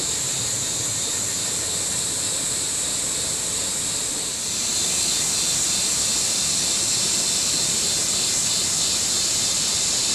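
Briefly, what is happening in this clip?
Steady high-pitched insect chorus, stepping louder and quieter a few times.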